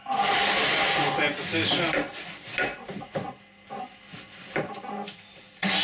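Servo-driven stop fence carriage running along its rail for about two seconds, then a wooden board knocked and slid into place against the stop, with a sharp knock about two and a half seconds in. The chop saw's motor starts suddenly near the end.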